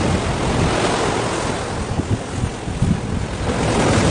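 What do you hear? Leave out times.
Wind buffeting the microphone in uneven gusts of low rumble, over a steady wash of sea waves.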